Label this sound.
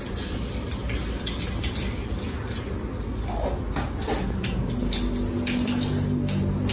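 frying mustard seeds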